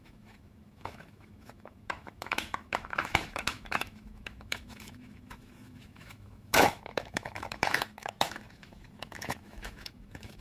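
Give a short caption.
Kinder Joy egg packaging handled close up.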